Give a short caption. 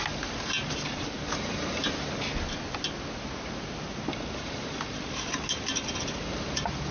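Scattered light clicks and metallic ticks of an endoscope probe and its cable being worked into the metal tube of a pump-up air rifle, knocking lightly against the metal.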